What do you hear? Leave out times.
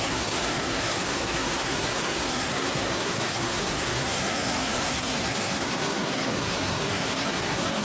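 High Falls of the Pigeon River, a waterfall of some 130 to 150 feet, pouring over a rock cliff into a gorge: a loud, steady rush of falling water spread evenly from deep to high.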